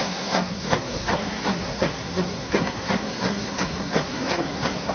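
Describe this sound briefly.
Steam locomotive working a train away from a standstill.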